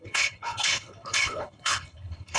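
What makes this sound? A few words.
metal tapping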